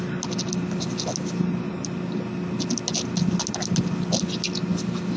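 Pen writing on a paper worksheet: faint scratches and small taps, most of them from about three to four and a half seconds in.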